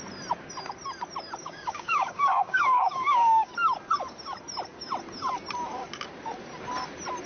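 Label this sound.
puppy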